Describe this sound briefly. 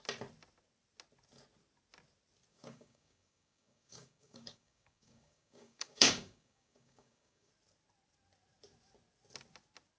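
Handling noises from hands braiding a doll's hair: a run of short rustles and knocks.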